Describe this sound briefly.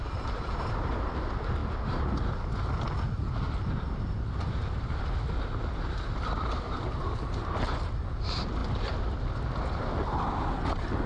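Steady rolling rumble with wind noise on the microphone and a few scattered rattles, as a downhill mountain bike runs over rough ground.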